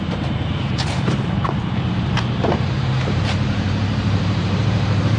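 A car door is handled and opened: a few sharp clicks and knocks, the loudest about two and a half seconds in as the latch releases. A steady low hum runs underneath.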